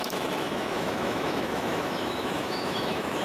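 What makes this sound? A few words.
bird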